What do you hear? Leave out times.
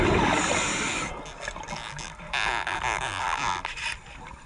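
Scuba diver's regulator breathing underwater.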